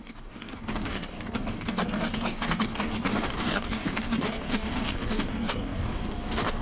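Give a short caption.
Riding noise from an e-mountain bike on a dirt trail: wind rumbling on the microphone with tyres on dirt and the bike rattling and clicking over bumps.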